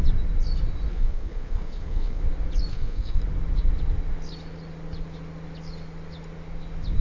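Small birds chirping repeatedly in short high notes, over a steady low rumble.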